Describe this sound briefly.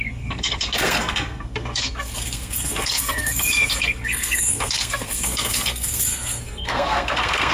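Clicks and knocks of a model tractor and its bulldozer blade being handled.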